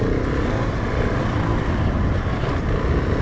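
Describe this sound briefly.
Off-road motorcycle being ridden under way.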